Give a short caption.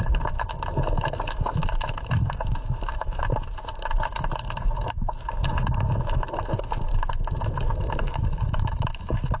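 The motor of a small boat running steadily under way.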